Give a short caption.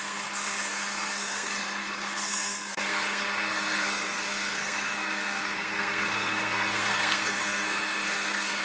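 Sandpaper rubbing against a wooden vase blank spinning on a small wood lathe, with a steady hum from the lathe beneath.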